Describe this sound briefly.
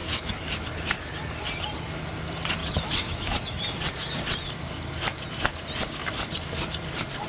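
Hand blade shears snipping through a sheep's fleece: a rapid, irregular run of sharp clicks.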